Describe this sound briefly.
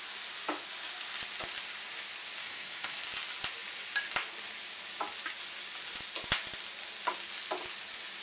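Whole spices and chopped onions sizzling in a nonstick frying pan, with a steady hiss and scattered scrapes and taps as a wooden spatula stirs them.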